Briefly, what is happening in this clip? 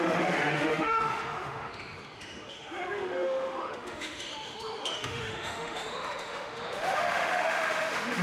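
A basketball bouncing repeatedly on a gym's hardwood floor during play, with voices calling out at times.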